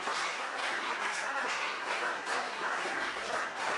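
An audience applauding, with many hands clapping together at a steady level.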